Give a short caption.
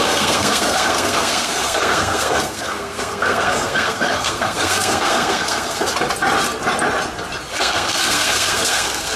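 Hydraulic excavator demolishing a concrete-block house: its diesel engine runs while masonry and debris crack and clatter down almost continuously.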